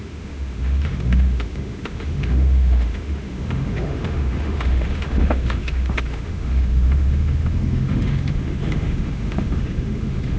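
Subaru Baja driving slowly over a rough dirt forest road, heard from inside the cabin: a steady low engine and drivetrain rumble, with many sharp rattles and knocks over the bumps, thickest in the first half.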